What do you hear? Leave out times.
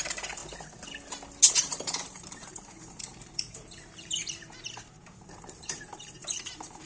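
A flock of budgerigars chirping and chattering in irregular bursts, with brief wing flutters.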